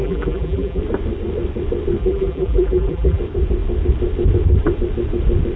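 Fishing reel paying out line as a jig sinks towards the bottom: a steady, rapidly fluttering whir, over a low rumble that swells about four and a half seconds in.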